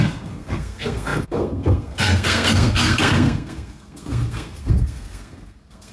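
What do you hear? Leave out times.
Timber being rubbed and scraped by hand in a series of irregular strokes, with short pauses between them.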